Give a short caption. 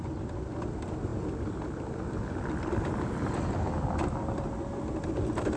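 Wheelchair rolling along the pavement, a steady rumble with a faint hum, picked up by a phone hanging close at the rider's neck.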